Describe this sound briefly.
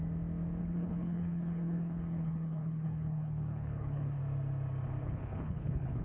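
Yamaha MT motorcycle's engine and exhaust while being ridden at a moderate cruise, the engine note rising and easing gently with the throttle, with wind rushing over the microphone.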